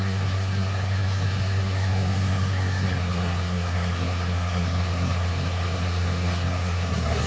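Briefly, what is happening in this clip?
Case 580K backhoe's four-cylinder turbo diesel engine running, its pitch shifting a few times.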